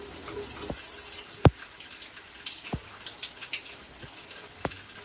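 Water dripping in a shower stall: single drops plinking at irregular intervals, the loudest about one and a half seconds in, over a faint steady hiss.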